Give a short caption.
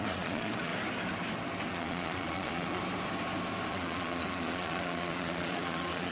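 Hitachi crawler excavator working, its diesel engine running steadily under load with a steady whine over it as it digs and lifts soil with the bucket.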